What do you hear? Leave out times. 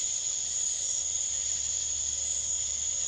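Chorus of crickets and other night insects.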